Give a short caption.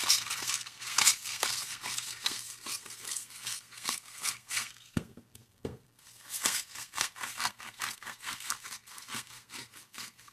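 Hand-held pepper grinder being cranked.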